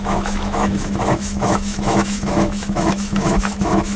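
Ballpoint pen writing on paper, close-miked: quick scratching strokes, about four to five a second, over a steady low hum.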